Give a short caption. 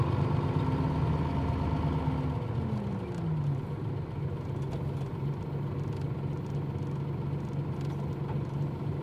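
Nissan Diesel KL-UA452MAN city bus running, its diesel engine steady most of the time.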